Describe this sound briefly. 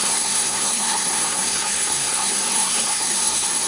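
Myford ML7 lathe running steadily under power, the workpiece turning in the chuck as the tool feeds into its bore, with a steady high whine over the machine's running.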